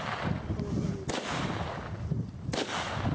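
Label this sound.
rifle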